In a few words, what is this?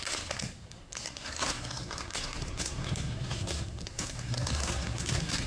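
plastic bag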